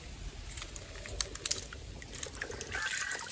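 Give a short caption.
Hands scooping and splashing in a shallow puddle among leaves and grass.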